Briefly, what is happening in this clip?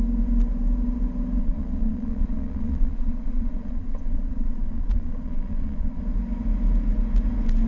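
Four-cylinder engine of a Fiat 1200 Spider running at a steady cruise.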